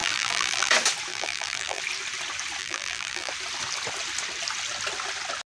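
Thin stream of water trickling down a bare rock face, a steady hiss, with a few sharp knocks of footsteps on the rock, the loudest about half a second in. The sound cuts out briefly near the end.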